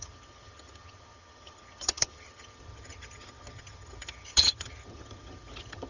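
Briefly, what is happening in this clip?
Small metal tools clicking and rattling, a hex bit and a small quarter-inch wrench, as a bolt is turned and tightened inside the super spacer's steel body. The clicks come irregularly over a faint steady low hum.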